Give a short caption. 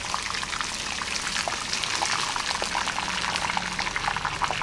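Food frying in hot oil.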